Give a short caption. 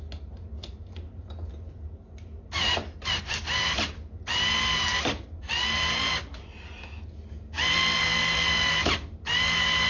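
BLACK+DECKER 4V MAX cordless screwdriver driving screws into a door frame in about five runs of steady motor whine.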